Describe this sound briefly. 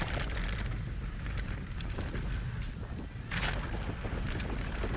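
Wind buffeting a helmet camera's microphone during a fast mountain-bike descent on a dirt trail.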